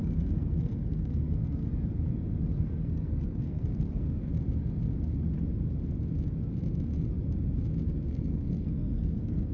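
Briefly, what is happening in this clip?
Steady cabin noise of a Ryanair Boeing 737-800 climbing after takeoff: the even drone of its jet engines and rushing air, heaviest in the low range.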